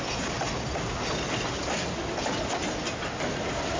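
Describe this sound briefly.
Freight cars rolling steadily past at close range, wheels clicking over rail joints, as they are shoved by an EMD GP38-2 diesel locomotive.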